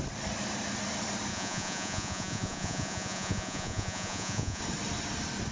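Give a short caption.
1999 Ford F-350's Triton 6.8-litre V10 idling steadily, a low even hum. It is heard first from the cab.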